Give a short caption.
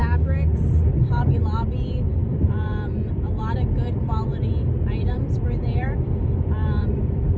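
Steady low drone of a car's engine and road noise inside the moving cabin, with people talking over it.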